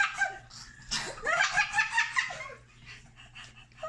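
Children laughing in quick, pulsing bouts: one dying away just after the start, a longer one from about a second in, and a short burst near the end.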